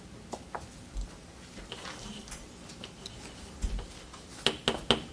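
Scattered light ticks and taps from a marker working on a board as a figure is drawn, ending with three quick sharp taps.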